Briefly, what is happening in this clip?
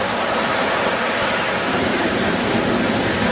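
Surf breaking and washing in the shallows, a loud, steady rush of water.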